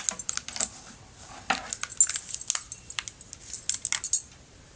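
Irregular light clicks and taps with small metallic clinks: handling noise from the phone that is recording.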